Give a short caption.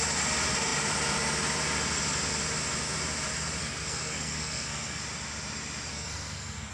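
Truck engines running as the trucks work through a sharp bend.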